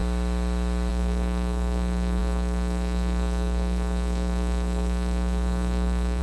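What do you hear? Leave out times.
Steady electrical mains hum with a buzzy row of even overtones, unchanging in pitch and level, standing in place of any voice.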